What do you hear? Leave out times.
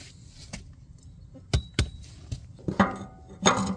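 Intermittent metallic clinks and clatter of a hex-socket anode tool being fitted over a new magnesium anode rod and turned with a screwdriver through it as a bar, tightening the anode into a Suburban RV water heater tank. The clinks come in clusters.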